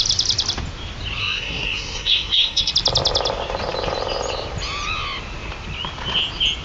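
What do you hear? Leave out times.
Several wild songbirds singing and calling at once, short chirps and phrases overlapping throughout.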